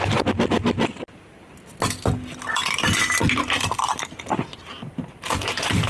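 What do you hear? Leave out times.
A car tyre rolling over and crushing hard plastic objects such as a plastic lunch box and small plastic pails. About five separate bursts of cracking, crackling and snapping, with short quieter gaps between them.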